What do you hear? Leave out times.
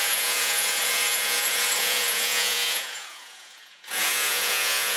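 Bosch hammer drill with a spade bit hammering, chipping ceramic floor tiles off a concrete slab. It runs in long bursts with a handful of short pauses.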